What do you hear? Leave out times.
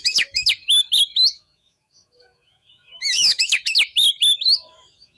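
Oriental magpie-robin (kacer) singing vigorously.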